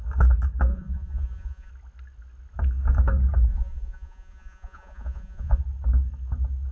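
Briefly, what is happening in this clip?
Fluidesign single scull being rowed: a steady low rumble through the hull.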